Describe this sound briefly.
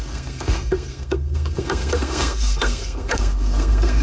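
Scattered small clicks and taps of hard plastic being handled as a plastic weed guard is pushed and clipped onto a bait boat's propeller housing.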